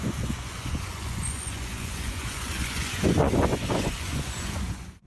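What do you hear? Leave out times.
Double-decker bus engine running as the bus pulls in to the stop and stands at the kerb, under a steady low rumble of street traffic.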